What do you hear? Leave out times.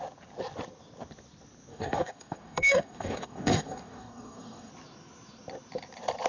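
Handling noise from a small camera being carried, covered and set down: irregular knocks, bumps and rustles.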